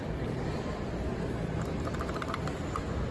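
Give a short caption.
Sharp, irregular clicks of an elevator hall call button being pressed over and over.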